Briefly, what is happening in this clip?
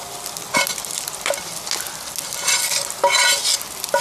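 Diced bacon sizzling in a frying pan over a campfire.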